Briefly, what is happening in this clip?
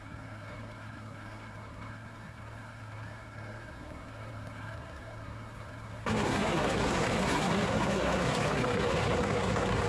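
1959 Fordson Major tractor engine running steadily at little more than idle while it pulls a ripper through hard ground.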